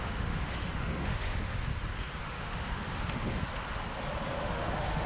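Wind buffeting an action camera's microphone on a moving bicycle: a steady low rumbling rush with rapid flutter, and no other sound standing out.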